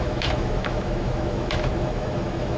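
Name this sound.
computer keyboard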